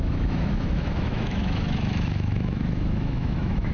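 Motor scooter running as it is ridden along a street, with loud, steady wind noise buffeting the rider's camera microphone.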